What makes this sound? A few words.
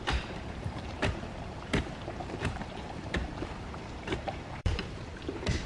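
chopping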